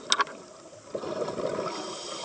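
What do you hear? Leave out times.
Muffled underwater sound picked up through a camera housing: gurgling bubbles from a scuba diver's exhaled breath.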